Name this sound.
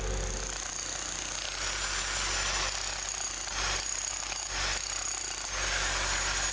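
jackhammer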